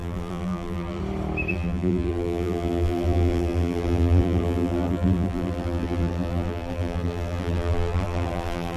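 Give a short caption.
Steady road traffic from vehicles on an adjacent road, with a low rumble of wind on the microphone.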